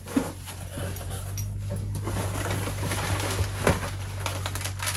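Rustling and crinkling of plastic packing cushions being pulled out of a cardboard box, with a couple of sharp knocks against the box.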